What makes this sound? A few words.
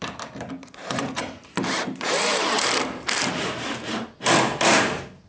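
cordless drill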